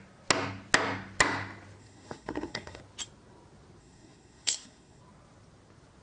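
Hammer striking a steel setting tool four times in quick succession, each blow ringing briefly, driving the expander plug into a zinc-plated drop-in anchor so that it expands in the concrete hole. Lighter metal clinks follow as the tool is pulled out and handled, with one sharp ringing clink about four and a half seconds in.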